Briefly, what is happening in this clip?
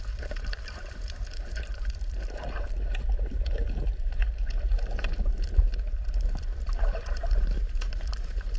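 Underwater sound picked up by a camera below the surface.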